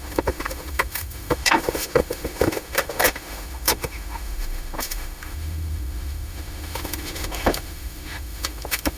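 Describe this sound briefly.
Irregular clicks, taps and scrapes of a steel screwdriver prying at the plastic housing and lens of a Chevrolet Avalanche halogen headlight, a few sharper knocks standing out from the rest.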